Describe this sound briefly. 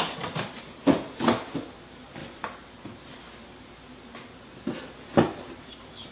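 Scattered light knocks and clicks of small objects being handled, about eight in all.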